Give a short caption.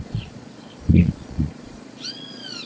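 Smooth-billed ani calling.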